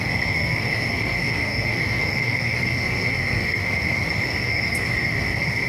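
A faint, steady high-pitched whine made of two constant tones held without change, over a light hiss.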